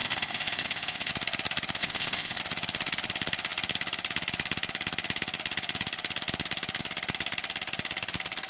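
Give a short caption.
Ryobi 18V One+ 400 Nm cordless impact wrench set to its first speed, hammering without a break on a car wheel nut tightened to 173 Nm. It is trying to break the nut loose.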